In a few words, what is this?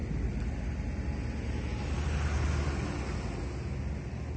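vehicle engine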